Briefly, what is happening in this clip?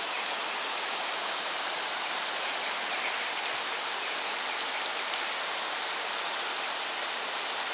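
Waterfall pouring down stepped rock ledges into a rocky stream.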